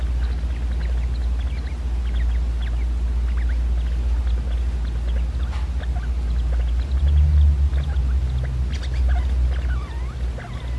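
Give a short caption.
Degus making their bubble sound, a continuous low bubbling.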